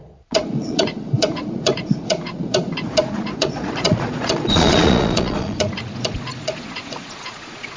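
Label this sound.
clock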